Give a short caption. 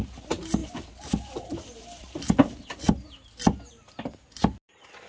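A cleaver chops shallots on a thick round wooden chopping block.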